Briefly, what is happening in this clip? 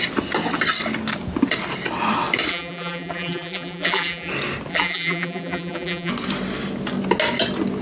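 Metal cutlery clinking and scraping against a dish during a meal, a run of irregular sharp clicks with brief pauses.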